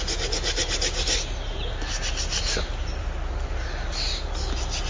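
A brush scrubbing the side and sole of a mesh sneaker in quick, even back-and-forth strokes.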